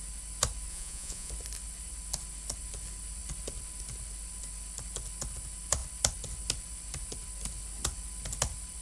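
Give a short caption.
Computer keyboard being typed on in irregular, unhurried keystrokes, a few of them sharper, over a steady background hum and hiss.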